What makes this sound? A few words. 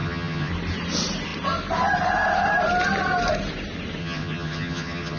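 rooster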